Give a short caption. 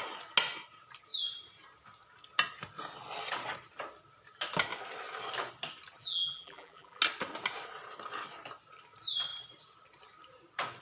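Steel spoon stirring soaked long-grain rice through simmering biryani liquid in a large metal pot: repeated knocks and scrapes of the spoon against the pot, with wet swishing of rice and water.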